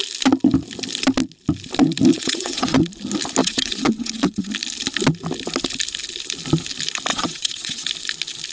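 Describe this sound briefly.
Muffled water sloshing and gurgling around a camera held underwater, with many sharp clicks and knocks scattered throughout.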